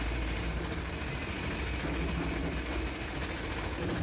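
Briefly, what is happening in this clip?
Air compressor for a paint spray gun running steadily with a constant low rumble.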